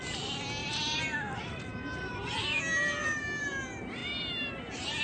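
Several hungry stray cats meowing loudly at once, begging for food. Their overlapping calls rise and fall throughout, and the loudest comes near the end.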